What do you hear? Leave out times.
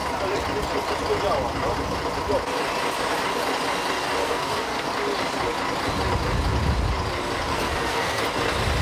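A heavy vehicle engine running steadily under voices talking.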